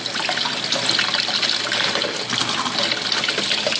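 Kitchen faucet running lightly into a stainless steel sink, the stream splashing over hands as a hard-boiled egg is peeled under it, with small irregular splashes and ticks through the steady flow.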